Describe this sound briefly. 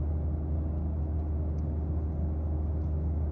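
Steady cabin noise of a Boeing 737-800 in flight: an even, deep rush of airflow and CFM56-7B engines under a constant two-tone hum.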